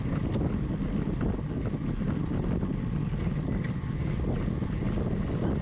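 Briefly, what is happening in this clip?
Wind buffeting a GoPro HERO 8 action camera's microphone on a road bike climbing, a steady low rumble with no letup.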